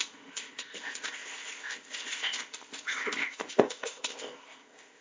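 A small dog playing with an empty cardboard soda carton, the box scraping and knocking on a wooden floor, mixed with the dog's short whimpers.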